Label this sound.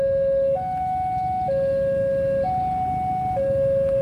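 level crossing alarm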